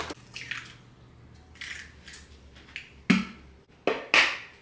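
Eggs being cracked: sharp knocks of eggshell on a hard edge, the loudest a little past three seconds in and twice more just after four, with softer small sounds between.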